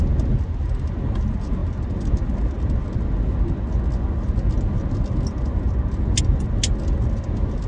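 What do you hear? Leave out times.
Steady road and engine rumble inside the cabin of a car moving at highway speed, with a few faint clicks.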